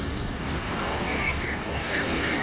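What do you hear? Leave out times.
Birds chirping, with short rapid trills, over a steady rushing background noise.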